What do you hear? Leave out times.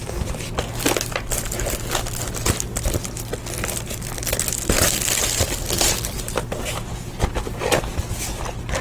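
Foil trading-card pack wrappers being torn open and crinkled, with short clicks from cards being handled.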